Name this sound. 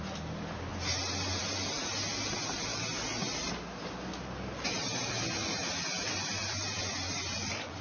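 spray paint can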